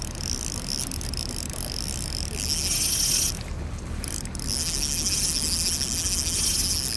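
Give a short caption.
Spinning reel being cranked to retrieve a lure.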